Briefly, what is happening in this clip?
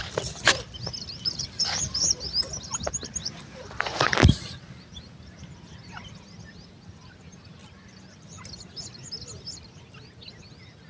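Grey francolin chicks peeping in quick runs of high, thin chirps.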